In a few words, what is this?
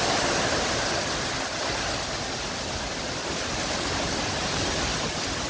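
wind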